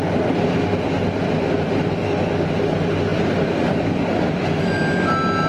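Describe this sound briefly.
Passenger train running along the line, with the steady rumble and running noise of the carriage on the rails.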